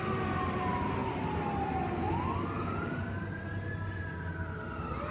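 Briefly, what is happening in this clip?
Fire engine siren wailing, rising and falling slowly.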